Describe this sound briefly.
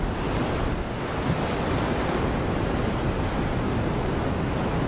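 Waves breaking on a sandy beach in a steady wash, with wind buffeting the microphone.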